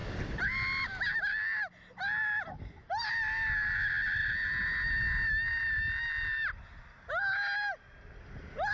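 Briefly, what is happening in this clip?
A rider on a reverse-bungee slingshot ride screaming after the launch: a string of high-pitched screams.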